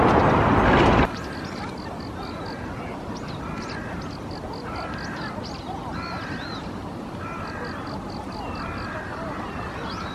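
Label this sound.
birds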